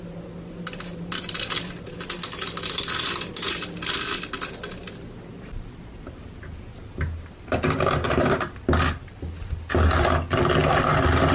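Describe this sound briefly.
Restored Peugeot hand-crank coffee grinder being cranked with coffee beans in it: clattering and crunching in several bursts with short pauses between.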